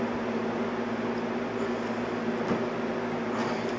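Steady low machine hum, with a faint tap about two-thirds of the way through.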